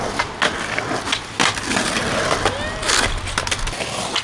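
Skateboard rolling over a concrete sidewalk, the wheels rumbling, with several sharp clacks and smacks of the board. The loudest smack comes about a second in.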